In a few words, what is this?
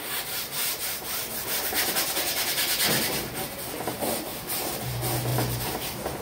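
canvas rubbing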